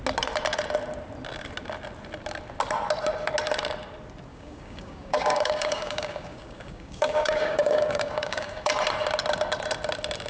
Schloßbezirk, Karlsruhe, Germany - Walz fuer ein Plastik
the empty terrasse of the Schlosscafe where one plastic cup is dancing in the wind.